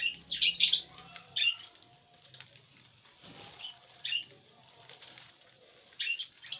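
Fischer's lovebirds giving short, high chirps: a quick loud cluster about half a second in, then single calls and pairs spread through the rest.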